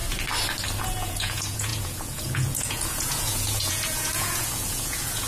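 Bread-crumbed chicken cutlets deep-frying in oil over low heat: a soft, irregular crackle of small pops. A steady low hum runs underneath.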